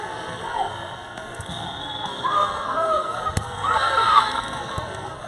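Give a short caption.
Echoing gym ambience during a volleyball match.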